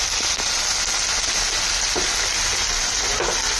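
Tengra fish and sponge gourd bhuna sizzling steadily in a frying pan, nearly done in its thickened gravy, with a few faint clicks.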